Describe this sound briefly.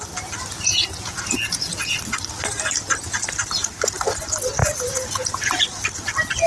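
Rabbits chewing apple peels, with faint crunching and nibbling clicks and a few sharper clicks.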